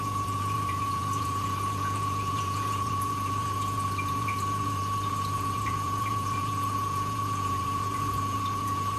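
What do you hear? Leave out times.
Aquarium pump running: a steady low hum with a constant high whine over it, and faint trickling, dripping water.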